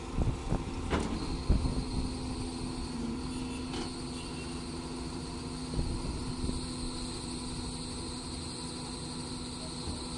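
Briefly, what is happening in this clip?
Doosan crawler excavator's diesel engine running steadily.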